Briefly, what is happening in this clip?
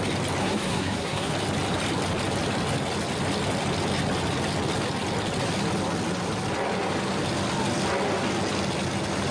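Drag-racing car engines revving hard for water-box burnouts.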